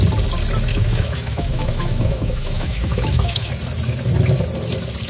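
Running tap water splashing over raw chicken pieces in a stainless steel colander as they are rinsed by hand, the water streaming out of the colander into the sink, with small scattered ticks from the handling.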